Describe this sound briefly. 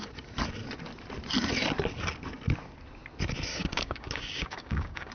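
Bulldog puppies eating dry kibble from a stainless-steel bowl: irregular crunching and clicking of kibble against the metal.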